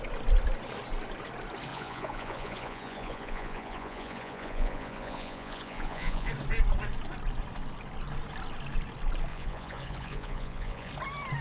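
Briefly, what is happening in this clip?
Lakeside waterfowl calling: ducks quacking and gulls calling in scattered short calls, over a low, uneven rumble.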